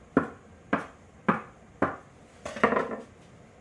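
A knife blade knocking on a wooden board as it cuts a rope of potato gnocchi dough into pieces: four sharp knocks about half a second apart, then a quicker cluster of knocks near the end.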